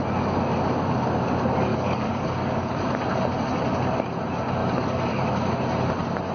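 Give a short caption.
Steady road and engine noise heard from inside a moving vehicle.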